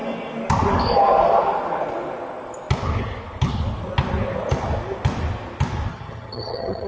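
Basketball bouncing on a sports-hall floor: one bounce, then a steady dribble of six bounces about two a second, in an echoing hall. A few short high squeaks sound in between.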